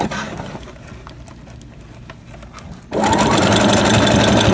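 Household sewing machine stitching a hair weft track onto a wig cap: it stops, leaving a few faint clicks for about three seconds, then starts running again about two and a half seconds in and keeps going steadily.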